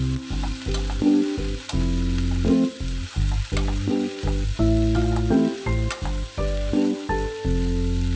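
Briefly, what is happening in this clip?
Napa cabbage sizzling as it is stir-fried in a wok, with a wooden spatula scraping and tossing the leaves in an irregular run of knocks.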